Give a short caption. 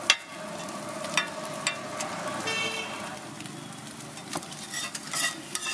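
Metal spatula scraping and clacking against a large flat griddle as an egg, onion and chilli mixture is chopped and stirred, over a steady sizzle of frying. Sharp spatula taps come throughout.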